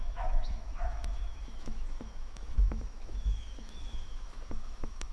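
Low rumbling noise on the microphone with scattered light clicks, and a few faint high chirps from a small bird, about half a second in and again past the middle.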